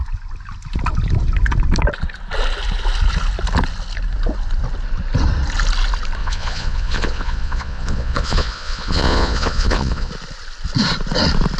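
Sea water splashing around a diver in a wetsuit at the surface, with scattered sharp knocks and clicks.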